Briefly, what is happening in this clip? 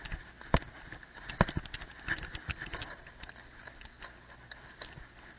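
Cyclocross bike jolting over rough frozen ground.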